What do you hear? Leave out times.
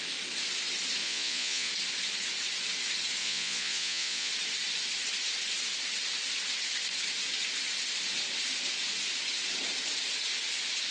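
Steady heavy rain falling in a thunderstorm, an even hiss with a few sharp ticks of drops.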